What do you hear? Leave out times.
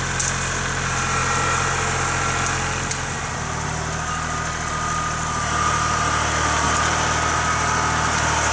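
Kubota compact tractor's diesel engine running steadily as the tractor works its loader through brush.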